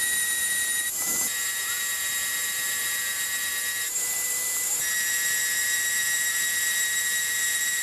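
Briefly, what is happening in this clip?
Milling machine taking a light pass with a dovetail cutter through a metal block.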